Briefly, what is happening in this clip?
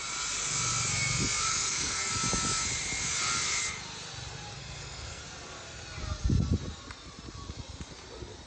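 People's voices with a few knocks.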